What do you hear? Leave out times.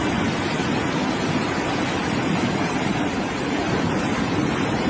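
Flooded river rushing past its bank, a steady noise of fast-moving water.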